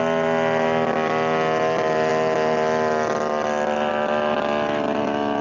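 DLE 55 single-cylinder two-stroke gas engine of a large radio-controlled Tiger Moth biplane running steadily in flight, growing slightly quieter near the end.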